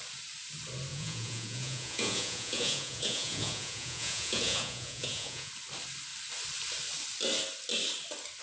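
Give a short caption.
Shredded vegetables sizzling in a wok over a gas flame while a spatula stirs and tosses them, scraping and knocking against the wok.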